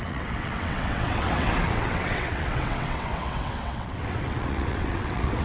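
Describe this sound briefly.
Street traffic.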